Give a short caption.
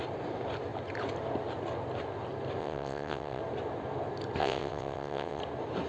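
Eating rice by hand: fingers mixing and scraping rice against a steel plate, with chewing and small mouth clicks, over a steady background noise.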